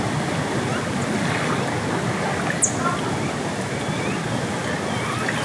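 Seaside ambience: a steady wash of gentle waves and wind. One short, high chirp stands out about two and a half seconds in.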